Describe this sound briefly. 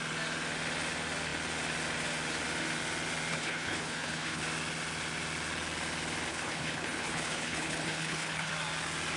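Piper J-3 Cub's four-cylinder air-cooled engine and propeller running steadily at takeoff and climb power, heard from inside the small cabin as a continuous drone.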